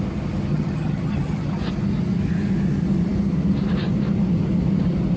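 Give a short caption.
Steady cabin noise of a jet airliner taxiing, heard from inside the cabin.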